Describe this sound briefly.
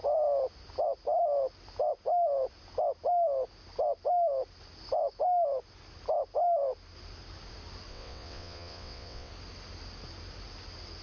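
Spotted dove cooing.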